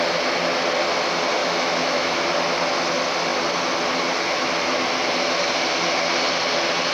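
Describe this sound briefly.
Airbus A400M's four TP400-D6 turboprop engines running as the aircraft taxis, a steady propeller drone with several even tones over a hiss. It grows louder as the aircraft turns towards the listener.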